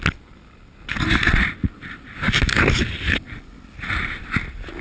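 A sharp knock near the start, then uneven bursts of scraping and swishing with a few clicks: a snowboard sliding over snow, heard through a handheld GoPro Hero2 that knocks as it is handled.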